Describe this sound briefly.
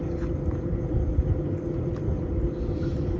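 Steady low electrical hum in a room.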